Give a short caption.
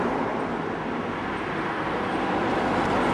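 Two DB class 218 diesel locomotives hauling a passenger train approach, their engines' drone growing steadily louder.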